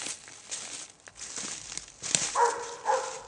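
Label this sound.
dog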